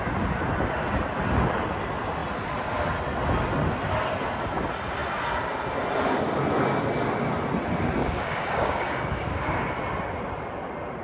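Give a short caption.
Airliner flying overhead.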